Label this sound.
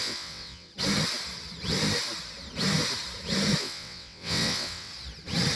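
drill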